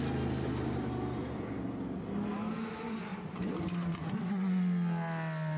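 Sauber Mercedes C9's turbocharged 5.0-litre V8 at full throttle, passing and pulling away. Its pitch drops as it goes by, then climbs again as it accelerates through the gears.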